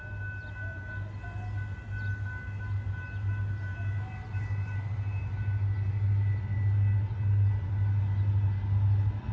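Low rumble of an approaching Florida East Coast freight train, growing steadily louder, over the steady high ringing of a grade-crossing warning bell.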